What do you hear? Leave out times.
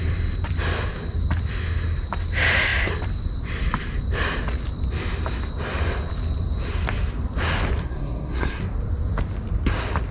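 Night chorus of crickets, a steady high chirring that swells and fades in pulses. A person's footsteps crunch and tap along a path and up outdoor steps.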